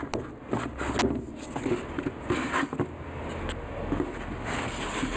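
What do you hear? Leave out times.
Handling noise from sneaker insoles being pulled out, flexed and shifted by hand against the shoes and a cardboard shoebox: irregular rustling and rubbing with a few sharp clicks.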